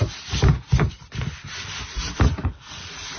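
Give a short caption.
Hands handling an altered book and its paper pages on a work table: rubbing and shuffling.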